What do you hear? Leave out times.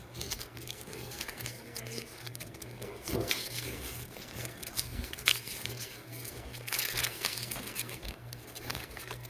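Paper and plastic packaging crinkling and rustling between fingers as a toy capsule's label and wrapper are handled. The crackles come in irregular flurries.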